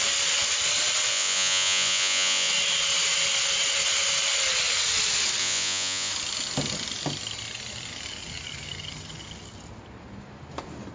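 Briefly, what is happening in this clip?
Corded electric angle grinder running at full speed with a loud high hiss and a steady motor whine.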